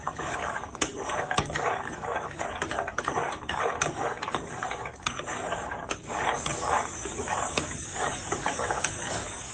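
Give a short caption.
Almonds and walnut pieces rattling and scraping in a nonstick frying pan as they are stirred with a wooden spatula while toasting: a busy run of irregular clicks and scrapes.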